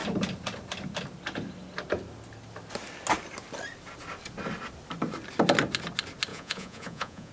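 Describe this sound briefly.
Clicks and knocks from a one-handed bar clamp being worked and wooden boards being shifted against a timber frame, coming in small clusters at irregular intervals.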